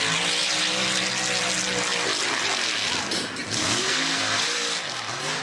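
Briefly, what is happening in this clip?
Mud race truck's engine revving hard, its pitch climbing and dropping again and again as the throttle is worked through the ruts, over a constant rushing hiss of spinning tires throwing mud.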